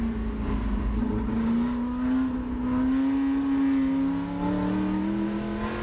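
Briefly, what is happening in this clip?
Ford GT40's V8 engine heard from inside the cockpit at racing speed, its note climbing under throttle and dropping back on lifts and gear changes, over a steady low rumble from the road.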